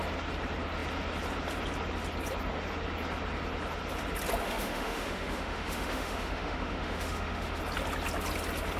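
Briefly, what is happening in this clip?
Steady rush of a fast-flowing river running over stones, with a constant low rumble beneath it.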